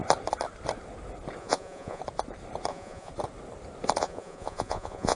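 Footsteps crunching on a stony gravel track, an irregular run of steps with a few louder crunches.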